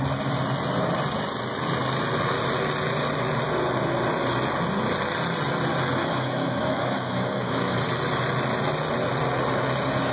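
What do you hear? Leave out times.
Several demolition derby cars' engines running and revving together as the cars circle and push against each other on the dirt.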